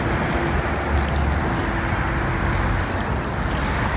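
Steady rushing of wind on the microphone and lake water lapping at the shore, with a faint steady hum that fades out about two and a half seconds in.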